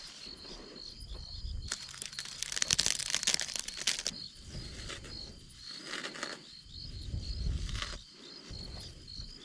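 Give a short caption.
Crickets chirp steadily in the background.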